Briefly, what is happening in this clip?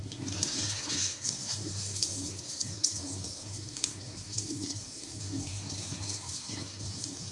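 Potato cutlets sizzling as they shallow-fry in hot oil: a steady hiss with frequent crackles and pops.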